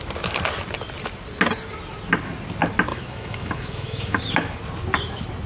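Kitchen knife slicing through beef meatballs and knocking on a wooden cutting board: several sharp taps at irregular intervals.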